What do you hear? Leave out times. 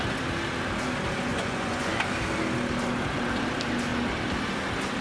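8th-generation Honda Civic running at low speed as it is driven a short way forward and back on its newly replaced driver-side CV axle: a steady engine hum with a couple of faint clicks.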